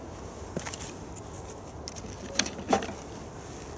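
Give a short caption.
A few scattered light clicks and knocks, irregularly spaced, over a quiet background hiss.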